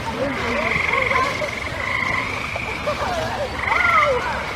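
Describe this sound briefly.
A chorus of frogs calling.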